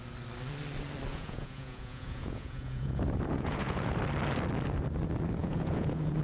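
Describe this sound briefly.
Multirotor drone's LD Power MT4010 brushless motors spinning 13-inch carbon propellers, a steady hum that shifts slightly in pitch, heard from the onboard camera. Three long stretches of heavy wind buffeting on the microphone drown it out as the drone flies fast and climbs.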